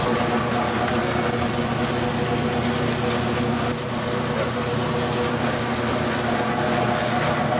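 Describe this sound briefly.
Seasoned salmon fillet sizzling on a hot flat-top griddle, over a steady machine hum.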